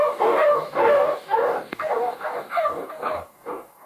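Dog barking rapidly, about three barks a second, trailing off near the end. It is the husky lead dog's barking in an old radio recording with a muffled, narrow sound.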